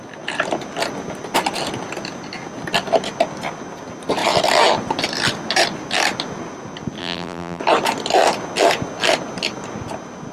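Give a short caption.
Plastic welt cord lip being stuffed into the channel of a plastic console frame with a blunt stuffing tool: irregular short scrapes and clicks of plastic on plastic, coming in clusters.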